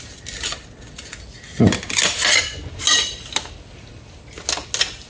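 Automatic transmission clutch discs and steel plates clinking and clattering against one another as a stack of them is handled and pulled apart, with a cluster of clinks about one and a half to two and a half seconds in and a few more near the end.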